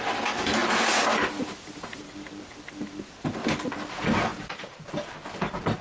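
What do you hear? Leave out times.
Cardboard boot box being handled and opened: stretches of rustling and scraping, with several sharp knocks and taps.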